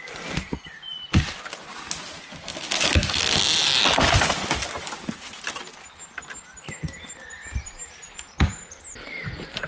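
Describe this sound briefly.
Axe chops into a small tree's trunk.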